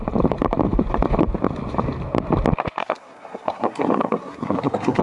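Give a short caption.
Mountain bike clattering and rattling over rough dirt singletrack.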